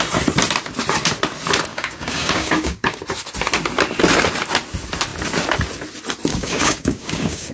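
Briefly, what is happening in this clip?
Paper rustling as an instruction manual's pages are handled and turned.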